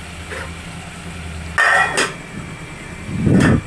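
An aluminium cooking-pot lid clanking as it is handled and set on the pot: a sharp metallic clank with a short ring about two seconds in, a lighter click just after, and a dull bump near the end.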